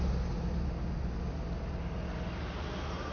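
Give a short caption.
Heavy truck engine running steadily, deep and even.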